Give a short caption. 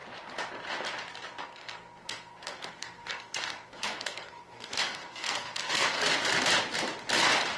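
Plastic vacuum-bag film crinkling and rustling as it is handled and pleated over a composite wing layup. Irregular crackles and taps come in louder spells several times.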